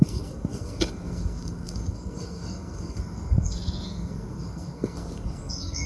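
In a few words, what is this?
bird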